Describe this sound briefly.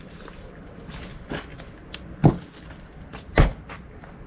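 Axe chopping rain-soaked wood: a few sharp knocks at uneven intervals.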